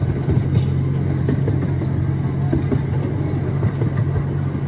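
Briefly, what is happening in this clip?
Miniature park train running steadily, heard from aboard an open passenger car: a low steady drone with continual rattling and clatter of the cars on the track.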